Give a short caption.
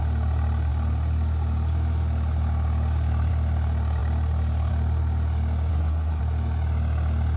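Farm tractor's diesel engine running steadily under load while pulling a disc plough through soil.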